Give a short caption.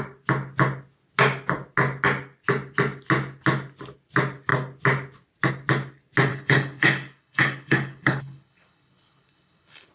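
Large kitchen knife chopping cauliflower on a wooden cutting board.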